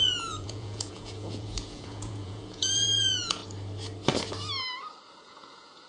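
Very young kitten mewing: three short, high-pitched mews, each falling in pitch. The first comes at the start, the next about two and a half seconds in, and a shorter one just before the sound drops to a faint background.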